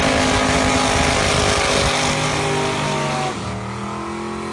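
Drag car doing a burnout: the engine is held at high revs while the rear tyres spin and squeal. About three and a half seconds in, the engine note drops lower and the tyre squeal fades.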